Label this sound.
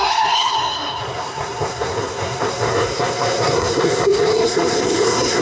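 steam locomotive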